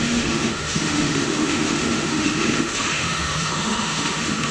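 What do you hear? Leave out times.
Steady stream of water running from a bathroom sink mixer tap, splashing over a kitten held under it and into the basin.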